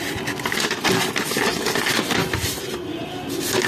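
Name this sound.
paper rustling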